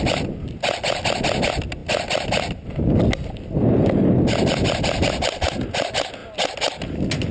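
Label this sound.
airsoft gun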